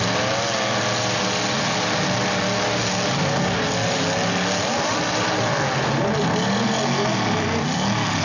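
Demolition derby cars' engines revving hard, their pitch rising and falling unevenly throughout.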